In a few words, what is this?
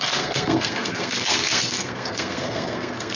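foil wrapper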